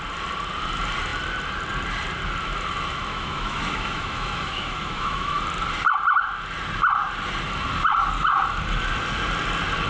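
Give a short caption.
Ambulance siren wailing, its pitch slowly rising and falling, cut across by runs of short, loud blasts and a few quick upward swoops. A low rumble of wind and engine runs underneath.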